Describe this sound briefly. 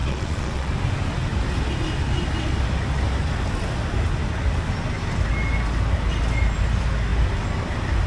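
Steady street traffic noise with a heavy low rumble, without a break, and a few faint short high chirps scattered through it.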